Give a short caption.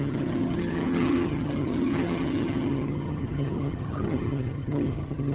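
Yamaha YZ450FX dirt bike's single-cylinder four-stroke engine being ridden, revving up and down with the throttle.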